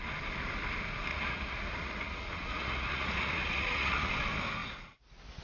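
Wind rushing over a helmet camera's microphone and tyre rumble from a mountain bike ridden fast downhill. It is a steady rushing that cuts off suddenly about five seconds in, and after that comes a quieter stretch with a single click.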